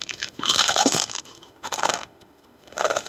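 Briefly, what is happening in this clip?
Close-up crunching and chewing of a crispy fried, battered vegetable cracker.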